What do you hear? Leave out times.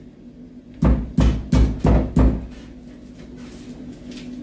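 Sharp plastic knocks and clacks of a toilet seat and lid being handled and lowered onto a wall-hung ceramic pan.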